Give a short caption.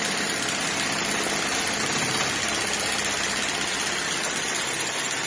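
JUKI AMS-224C programmable pattern sewing machine stitching at high speed.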